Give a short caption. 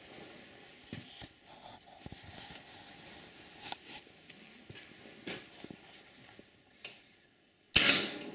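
Light clicks and rattles from handling the steel ATV plow mount and frame.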